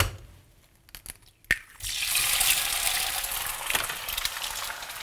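A louder sound breaks off at the start, then near silence, a single sharp click, and from about two seconds in an egg frying in a pan: a steady sizzling hiss with small crackles.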